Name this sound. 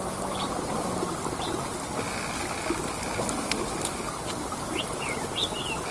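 bulbul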